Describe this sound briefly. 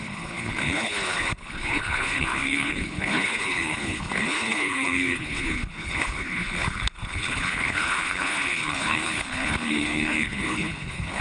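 Dirt bike engine heard from the rider's chest, revving up and falling off again and again as the throttle opens and closes around the motocross track. A few sharp knocks come through now and then.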